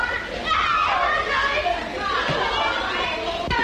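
Children shouting and chattering together at play, many high voices at once, with two sharp knocks partway through.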